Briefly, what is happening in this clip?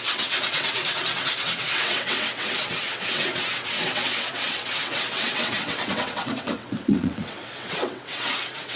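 A cloth rag rubbing back and forth over a mahogany panel, wiping on water-based dye in quick scratchy strokes.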